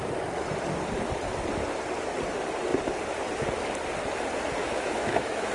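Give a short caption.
Rushing water of a shallow mountain stream running under a footbridge, a steady roar.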